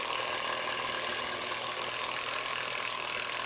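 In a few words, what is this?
cordless screwdriver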